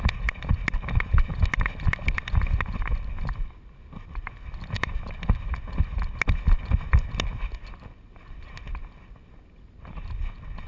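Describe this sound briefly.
Rhythmic thumps and knocks from a running dog's strides, picked up through a GoPro Hero 2 strapped to its chest.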